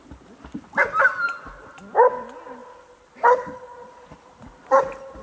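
Labrador retriever barking about five times, roughly a second apart. Each bark starts sharply and trails into a held, ringing note.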